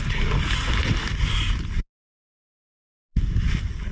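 Wind buffeting the microphone as a fluctuating low rumble with a light hiss. About halfway through, the sound cuts out completely for over a second, then the wind noise returns.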